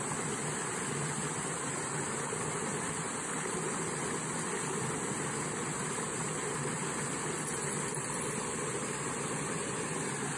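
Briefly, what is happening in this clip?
Water rushing steadily down a narrow concrete drainage channel, churning white as it pours through.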